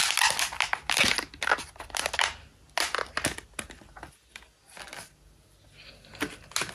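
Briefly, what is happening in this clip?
Latex modelling balloons being twisted and squeezed by hand: rubbery rubbing and crackling in bursts.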